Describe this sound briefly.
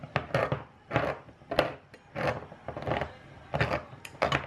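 Hand-held can opener cranked around the lid of a tin of chilli beans.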